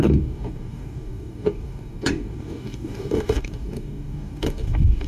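Ratchet and half-inch swivel straining on a seized transmission fill plug under a Nissan 240SX: scattered metallic clicks and knocks as the wrench is pulled on and reset, the plug not yet breaking loose.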